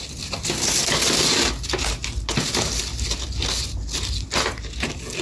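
Paper shopping bag used as gift wrap, crinkling and rustling as jute twine is drawn around the parcel and looped underneath it, with a few sharp crackles of the paper.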